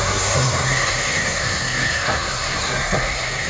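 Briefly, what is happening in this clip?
Electric deep-drop fishing reel motor winding in line against a hooked fish, its whine slowly falling in pitch as it comes under load, over a steady low hum.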